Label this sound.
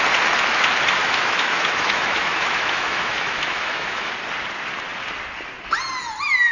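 applause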